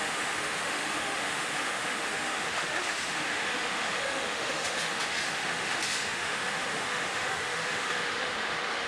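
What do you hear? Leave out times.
Heavy diesel engine running steadily.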